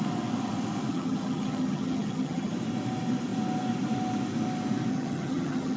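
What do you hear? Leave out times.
Steady engine and machinery drone of a self-propelled windrower cutting hay, heard from inside the cab of a following vehicle.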